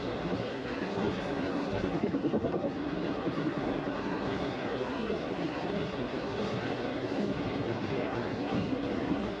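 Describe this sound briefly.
Union Pacific intermodal freight train passing at track speed: a loud, steady rush of rolling wheels on rail with scattered wheel clicks, running on unbroken through the whole stretch.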